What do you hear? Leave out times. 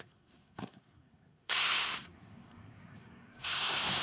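Angle grinder fitted with a chainsaw bar-and-chain attachment, running at high speed and sawing through logs. It runs in several bursts.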